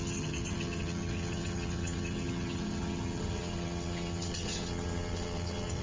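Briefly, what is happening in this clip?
De'Longhi pump espresso machine running a citric acid descaling flush: its vibratory pump hums steadily while the solution is pushed through, with several short hissing spurts of water and steam.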